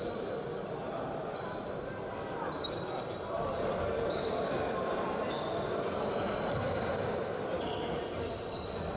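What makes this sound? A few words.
shoe squeak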